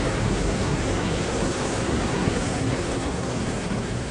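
Husky motorized tracked snow sled running under full towing load, its small engine a steady low drone under a loud continuous rush of wind and sled runners sliding over snow.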